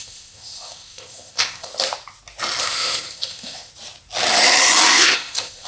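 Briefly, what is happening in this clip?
Paper being handled and worked at a table: irregular rustling, scraping and small clicks.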